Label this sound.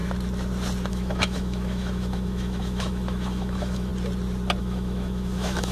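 electrical connectors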